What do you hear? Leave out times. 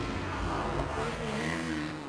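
Classic 500 cc racing motorcycles going past one after another under hard acceleration, loud. Their engine notes rise and fall as they come and go.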